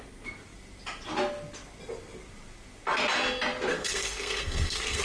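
Kitchen clatter of dishes and utensils while ingredients go into a glass blender jug: a few faint clinks, then a sudden louder clatter about two and a half seconds in.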